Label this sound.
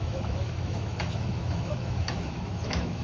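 excavator engine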